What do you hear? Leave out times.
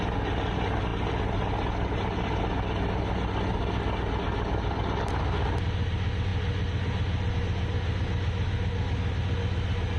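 A ferry's diesel engines running steadily, a deep hum heard on board.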